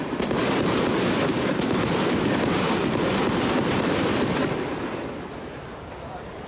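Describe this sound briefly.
Daytime fireworks set off along the outfield.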